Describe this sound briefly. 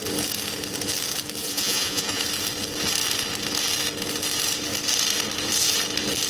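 Pulsed stick-welding arc crackling and sizzling steadily as a 1/8-inch 6010 electrode burns at 120 amps, the pulse set at 1.5 Hz.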